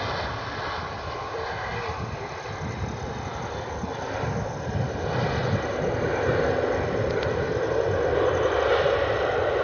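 Jet airliner's engines running on the runway, a steady roar that grows gradually louder.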